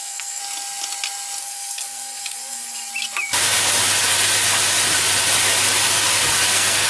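Chicken thigh, carrots and onions frying in sesame oil in a wok. The loud, steady sizzle cuts in suddenly about three and a half seconds in; before it is a quieter stretch with a few light clicks.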